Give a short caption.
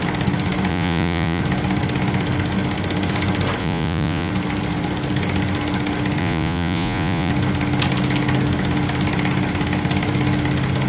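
Wilesco D2 miniature live-steam engine, with a single-acting oscillating brass cylinder on a candle-heated boiler, running steadily on steam.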